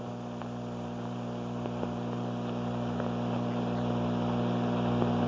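Steady electrical hum with scattered faint crackles from an old 16mm film soundtrack played on a projector, slowly growing louder.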